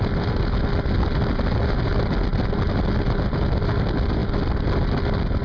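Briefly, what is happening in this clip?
Sea-Doo RXT personal watercraft running flat out: a loud, steady engine drone that never changes pitch, mixed with the rush of its jet wake.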